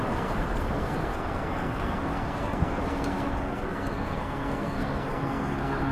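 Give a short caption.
Open-air ambience: a rumble of wind noise on the microphone.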